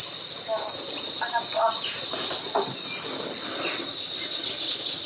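Steady, high-pitched drone of a chorus of insects in marsh grass, with a few short chirps about a second in.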